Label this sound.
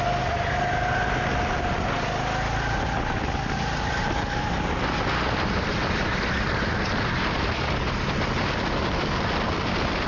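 motorcycle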